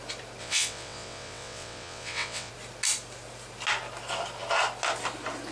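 Sharp clicks and knocks of 3D-printed plastic blaster parts being pressed together and handled on a tile floor. A loud click about half a second in and another about two and a half seconds in, then a quicker run of knocks as the printed body is turned over.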